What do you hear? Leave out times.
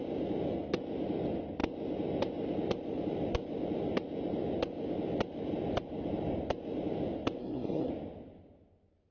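Gunshots striking a car's bullet-resistant windshield, heard from inside the cabin.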